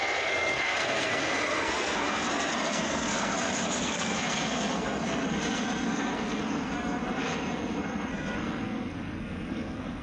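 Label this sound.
jet airliner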